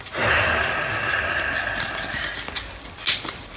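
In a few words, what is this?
sigh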